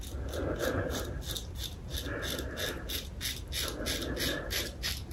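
Rockwell Model T double-edge safety razor with a Gillette 365 stainless blade scraping through lathered stubble on the first pass. It makes faint, short, crisp strokes at about four a second.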